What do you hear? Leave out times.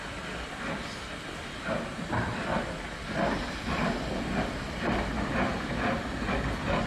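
Steam-hauled train pulling out.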